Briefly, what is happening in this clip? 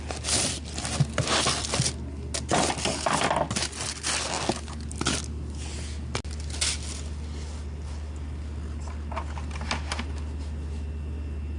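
Cardboard box flaps rustling and scraping as new sealed lead-acid batteries are lifted out by hand.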